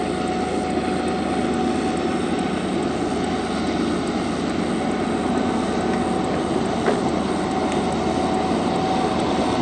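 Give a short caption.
Distant diesel freight locomotives roaring at high power as they haul a loaded coal train up the grade toward a summit: a steady low roar with a steady tone on top, growing slightly louder.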